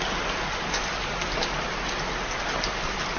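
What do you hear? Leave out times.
Steady rain falling, a continuous hiss with frequent sharp ticks of individual drops striking close by.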